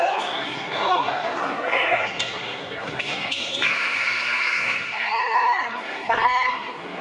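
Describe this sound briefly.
Basketball game sounds in a large gym: a ball bouncing on the hardwood court and players and spectators shouting and talking, all with hall echo.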